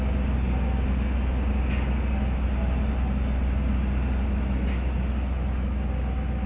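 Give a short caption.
Heavy excavator at work.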